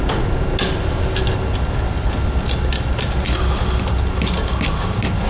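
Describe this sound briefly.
Scattered small metallic clicks and taps of bolts being started by hand through an aluminium side plate into the tapped ends of aluminium rods, over a low steady hum.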